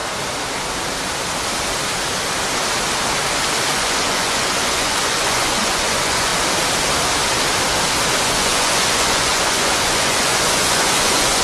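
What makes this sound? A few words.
rain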